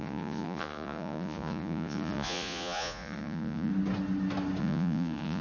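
Racing pit-stop wheel change on a GT3 car: a steady hum with a short, sharp hiss about two and a half seconds in, as the crew works the wheels with pneumatic equipment.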